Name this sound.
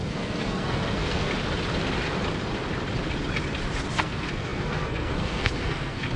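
wind noise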